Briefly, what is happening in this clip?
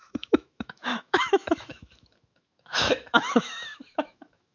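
Two men laughing hard in several bursts, with short pauses between them.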